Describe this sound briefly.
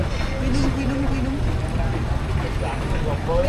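Busy market ambience.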